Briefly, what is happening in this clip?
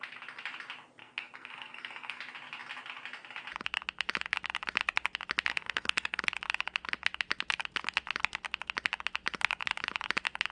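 TKD Cycle 8 TKL mechanical keyboard being typed on, with stock Epomaker Jade Blossom switches on a polycarbonate plate, bean gaskets, and PE, plate and case foams installed. A few single keystrokes come first.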